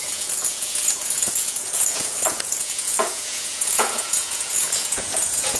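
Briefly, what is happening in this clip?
A ferret scuffling and playing with a ball on the floor of its wire cage: irregular light knocks, taps and scratching of the ball and paws against the cage tray and bars.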